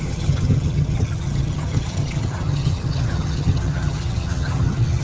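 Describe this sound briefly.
Outdoor ambience of wind buffeting the microphone in irregular low rumbles.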